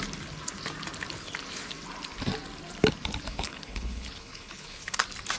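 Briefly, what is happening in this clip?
Several cats and kittens eating wet cat food from plates, with many small, wet lapping and chewing clicks.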